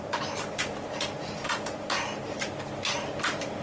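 Light taps and clicks of hands placed on a foam yoga mat over a wood floor during a walk-out exercise, about two a second and slightly uneven.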